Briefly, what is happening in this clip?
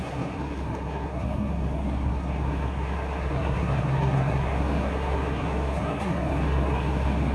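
Tamco All New Pro Z3000 combine harvester working in a rice field: its Isuzu 6BG1 six-cylinder diesel engine runs steadily under load along with the harvesting machinery. The sound grows and fades gently as the machine moves closer and turns away.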